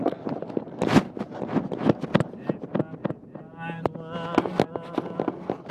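Sharp, irregular clicks and knocks through the whole stretch. From about three and a half seconds in, a man's wordless vocalizing with a wavering pitch joins them over a steady low hum.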